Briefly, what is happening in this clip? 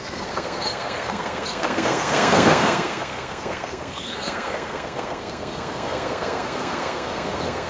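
Background recording of ocean waves washing in and drawing back: a steady hiss that swells and fades.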